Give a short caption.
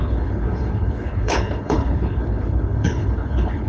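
Hamster eating seeds.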